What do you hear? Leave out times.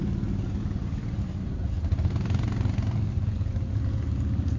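Quad bike (ATV) engine running as it is ridden along a rough, rocky dirt track.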